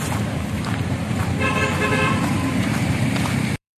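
A vehicle horn toots twice, each a steady held note under a second long, over a constant low rumble of road traffic. The sound cuts out abruptly near the end.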